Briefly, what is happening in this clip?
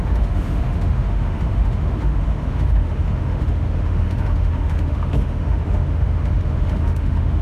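Tour jeep driving uphill, heard from inside the cabin: a steady low rumble of engine and tyres, with occasional light knocks.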